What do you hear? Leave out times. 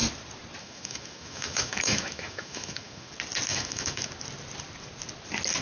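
Hook-and-loop (Velcro) fasteners on a felt quiet book being ripped apart and pressed together as small felt pieces are pulled off and stuck back on, heard as a series of short, irregular rips.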